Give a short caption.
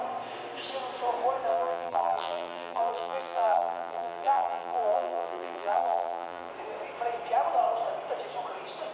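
Indistinct voices murmuring throughout, with many small, sharp clicks and ticks from copper winding wire being worked by hand into the slots of an electric motor's stator.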